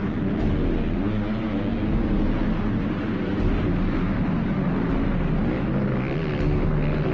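Motocross bike engines revving hard and rising and falling in pitch as riders come past one after another on the dirt track.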